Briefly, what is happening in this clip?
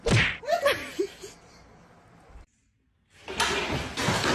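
Several short, unrelated sounds cut together, each ending in a sudden silence: a few faint short cries.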